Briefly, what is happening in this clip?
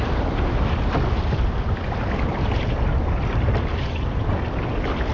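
Ocean water rushing and splashing around a one-person outrigger canoe as it is paddled, with wind buffeting the microphone. A handful of sharper hits stand out from the steady wash.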